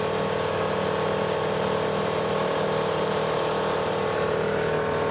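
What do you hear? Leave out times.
Flight Design CTLS light-sport aircraft's piston engine and propeller running at a steady cruise power, heard from inside the cockpit as a loud, even drone with a constant pitch.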